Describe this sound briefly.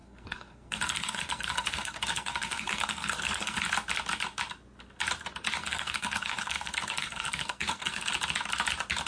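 Continuous fast typing on mechanical keyboards with clicky Cherry MX Blue switches: first on a Corsair K70 LUX, with two brief pauses.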